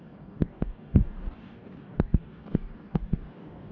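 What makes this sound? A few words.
water splashing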